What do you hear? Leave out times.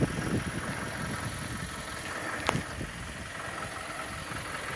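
Isuzu Forward N55 truck's 3.0-litre diesel engine idling steadily.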